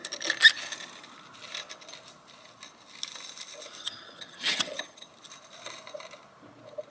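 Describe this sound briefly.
A screwdriver scraping and picking at rust-packed debris and mangled needle rollers inside an old engine crane's steel wheel hub: intermittent scrapes and light clicks.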